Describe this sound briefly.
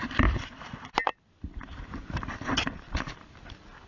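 Handling noise on an action camera's microphone: fabric of clothing and a pack rubbing and scraping against it, with several sharp knocks.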